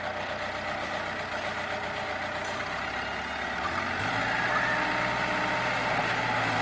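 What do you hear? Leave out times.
Kobelco SK03 excavator's diesel engine running steadily.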